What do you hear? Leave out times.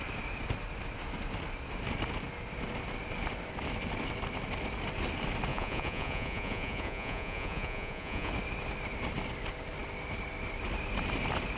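Motor scooter riding at cruising speed: the small engine and drive run steadily with a thin high whine over them, and wind rushes over the microphone.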